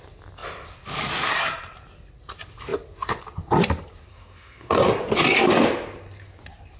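Handling noises of a clear plastic tub and slabs of jelly on a concrete floor as the tub is lifted off a slab of green jelly and the slab is shifted into place: a scrape about a second in, a few light knocks, then the loudest stretch, a rustle with sharp clicks, about five to six seconds in.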